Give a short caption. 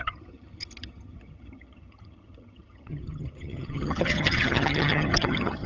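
Scuba diver exhaling through an open-circuit regulator underwater.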